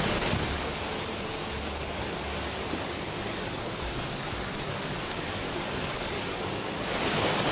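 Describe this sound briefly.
Strong squall wind rushing across a rough sea, with rain and spray hissing on the water.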